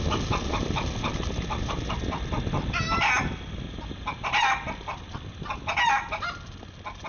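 Chicken clucking in quick short runs, then loud squawks about every second and a half, over a low rumble that fades away in the second half.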